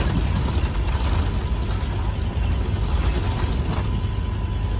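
Scania K230UB bus's engine and ZF automatic gearbox, heard from inside the passenger saloon, running steadily while the bus is under way. A faint steady whine comes in about three seconds in.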